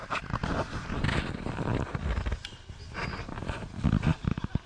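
Rumbling and buffeting on the camera's own microphone, with irregular knocks and crackles, starting abruptly and loud.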